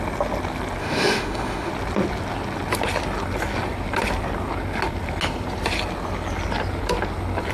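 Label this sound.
cooking pot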